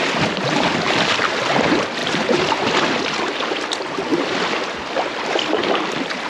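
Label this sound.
river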